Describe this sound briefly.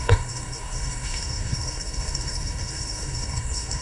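Steady chirring of insects.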